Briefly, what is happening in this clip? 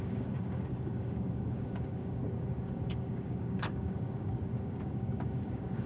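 Combine engine running steadily, heard from inside the cab.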